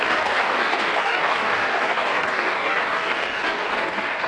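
Studio audience applauding, dense and steady: the applause that casts the audience's vote for a contestant.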